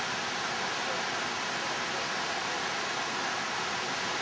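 Niagara Falls' water pouring down and crashing into the churning river below: a loud, steady rush with no breaks.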